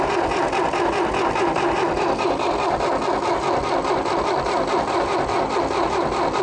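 Starter motor cranking a Massey Ferguson 135's four-cylinder gasoline engine, turning it over in a fast, even rhythm without it firing, then stopping abruptly. The engine is thought to be flooded.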